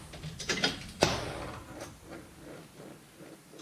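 Hand tools knocking and clinking against the steel parts of a Brunswick A2 bowling pinsetter under repair. Two sharp knocks come at the start and about a second in, then a run of lighter, evenly spaced clicks at about four a second.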